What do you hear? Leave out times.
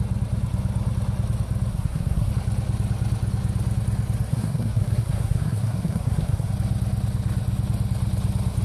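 2011 Harley-Davidson Ultra Classic's air-cooled V-twin engine idling steadily, with no revving.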